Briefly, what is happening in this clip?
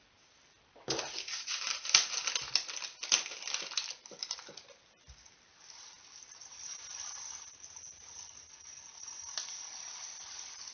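Plastic bag of resin diamond-painting drills crinkling as it is handled, and the drills hissing as they pour through a clear plastic funnel tray into a small storage pot. Short clicks and taps come in between.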